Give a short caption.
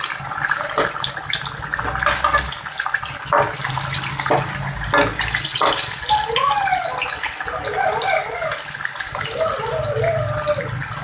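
Urad dal bhallas (lentil fritters) deep-frying in hot oil in an aluminium kadai: a steady, crackling sizzle. A few sharp clinks of a metal slotted spoon against the pan stand out as the fritters are turned.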